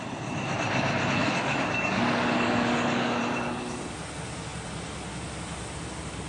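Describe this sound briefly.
Diesel engines of heavy snow-clearing machinery, road graders and a plough truck, running under a constant noisy rush.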